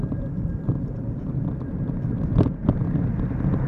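Steady low rumble of wind buffeting the microphone and wheels rolling along a pavement, with two sharp knocks about two and a half and three seconds in.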